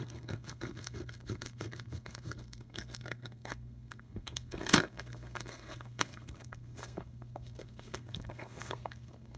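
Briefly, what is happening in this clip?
Clear plastic packaging crinkling and crackling as it is handled and opened by hand.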